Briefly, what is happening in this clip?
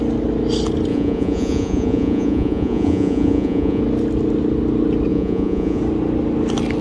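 Motorboat engine running steadily, a constant low drone that does not rise or fall, with a few faint clicks close by.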